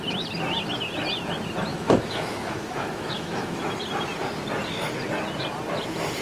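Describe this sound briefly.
Distant Arcade & Attica No. 18, an Alco 2-8-0 Consolidation steam locomotive, chuffing in an even beat, faint under birds singing close by.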